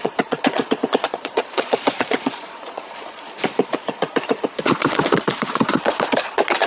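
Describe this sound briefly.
Metal hand tools chipping and scraping at a hard packed-earth wall.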